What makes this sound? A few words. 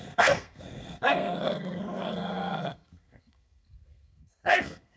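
dog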